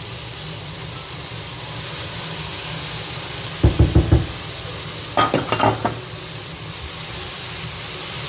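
Vegetables sizzling steadily in a hot frying pan on high heat as cooked rice goes in from a bowl. About three and a half seconds in come about four quick knocks, then a second run of sharper taps a second and a half later, as the spatula strikes the bowl and the pan.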